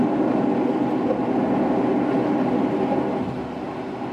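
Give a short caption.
Steady road and engine noise of a car cruising at highway speed, heard from inside the cabin as a constant drone with tyre rumble.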